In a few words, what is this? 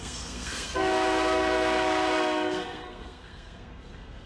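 train horn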